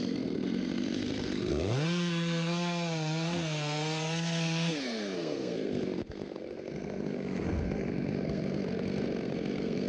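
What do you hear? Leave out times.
Stihl MS661 chainsaw cutting white fir.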